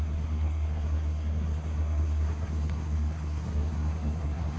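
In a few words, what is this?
engine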